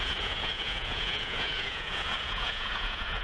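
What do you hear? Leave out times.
Amtrak electric passenger train with stainless-steel Amfleet cars passing at speed close by: a loud, steady rush of steel wheels on rail with rail clatter.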